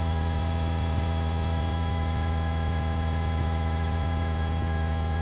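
Steady electrical hum with a thin, unchanging high whine over faint hiss: the noise floor of the cockpit audio feed, with no voices and no engine sound coming through.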